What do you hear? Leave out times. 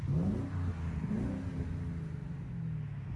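Ford Crown Victoria 4.6-litre V8 through a Borla Touring cat-back dual exhaust with an H-pipe, blipped up from idle in three rounds of quick revs, each rev rising sharply and sinking back to idle.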